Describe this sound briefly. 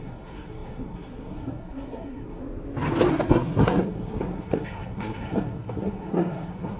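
Mountain coaster car running along its rails, with a steady low rumble and irregular clacks and knocks from the wheels and track joints.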